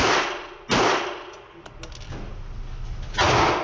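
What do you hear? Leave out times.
Walther PPK/S .22 LR pistol firing four shots, each ringing off a reverberant indoor range.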